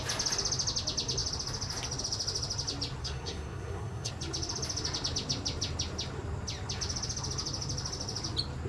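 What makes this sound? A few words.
songbird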